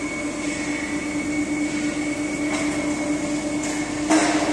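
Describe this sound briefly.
Hydraulic pump unit of a 400-tonne deep drawing press running with a steady hum, with stretches of louder hiss coming and going.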